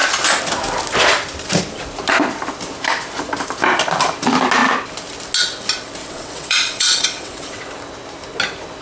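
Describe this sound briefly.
Dishes and metal cutlery clattering: plates, bowls and utensils knocked and scraped together while food is prepared.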